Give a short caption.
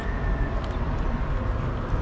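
Outdoor street background with a steady low rumble.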